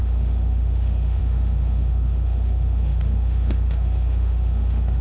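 A steady low hum of room background noise, with a few faint clicks about two and a half to three and a half seconds in.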